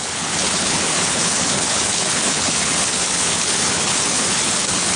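Steady rain falling on pavement and rooftops, fading in over the first half second.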